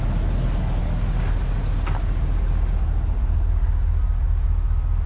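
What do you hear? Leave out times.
Isuzu NPR HD's gasoline 6.0-litre V8 idling steadily, a low, even rumble heard close to the truck, with a few faint clicks.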